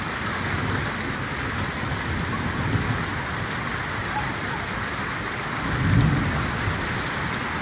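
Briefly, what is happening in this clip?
Heavy downpour: a steady hiss of rain falling on grass and ground, with low rumbles of thunder.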